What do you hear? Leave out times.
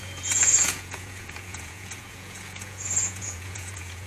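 Jackdaws' wings flapping now and then, each flap short and sharp, over a steady low hum.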